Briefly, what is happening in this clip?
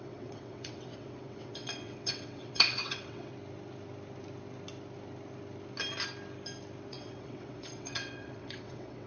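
Metal fork and spoon clinking against a ceramic plate during eating, in scattered single taps.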